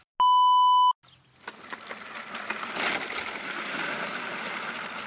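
A short, loud, steady beep, then the rolling noise of a child's low plastic tricycle's wheels on asphalt, building over a second or two and holding steady until it cuts off near the end.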